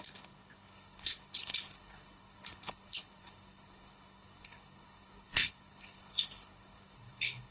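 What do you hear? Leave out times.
Plastic building bricks clicking and snapping as pieces are handled and pressed together: sharp single clicks at irregular intervals.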